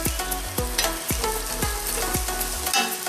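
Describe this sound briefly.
Minced garlic sizzling and frying in hot oil in a stainless steel pot over high heat, with a metal spoon scraping and clicking against the pot as it is stirred.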